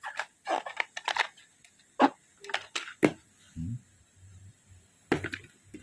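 Cardboard packaging and a black plastic bubble-wrap bag being handled and moved, a string of short rustles and knocks with a dull thump about three and a half seconds in.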